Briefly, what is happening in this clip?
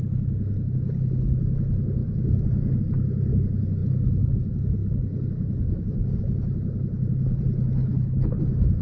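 Boat motor running steadily under way, with wind buffeting the microphone.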